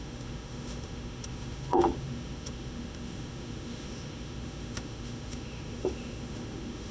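Handling of a 3D-printed plastic spinner during disassembly: one sharp plastic clack about one and a half seconds in, as a white end cap is set down on a wooden table, and a softer knock near the end.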